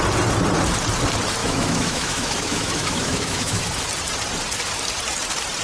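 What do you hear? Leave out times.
Thunderstorm: steady heavy rain that starts suddenly.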